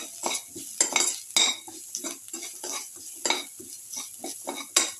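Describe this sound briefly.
Spatula scraping and clinking against a steel pan in quick, irregular strokes while stirring sliced onions and garlic frying in oil, with a light sizzle underneath.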